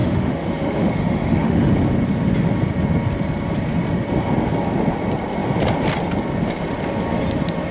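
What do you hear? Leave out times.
Steady rolling noise of a bicycle ride, tyres on the path with wind on the microphone.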